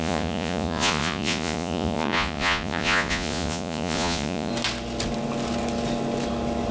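Plastic cling film crackling and rustling as it is pulled across and pressed onto the wort surface and sides of a stainless brewing kettle, with several sharp crackles, the loudest about a second in, again around two to three seconds and near five seconds. A steady hum with a pulsing low note runs underneath.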